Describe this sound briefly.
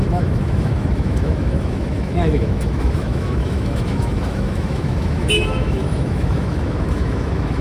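Busy street noise: steady traffic and a crowd's voices.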